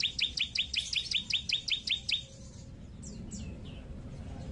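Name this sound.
prinia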